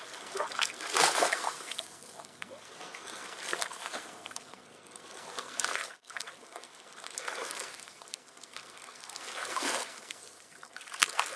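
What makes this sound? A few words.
waves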